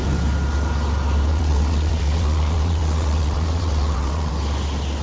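Deep, steady low rumble from a cinematic soundtrack, with a soft airy swell above it around the middle.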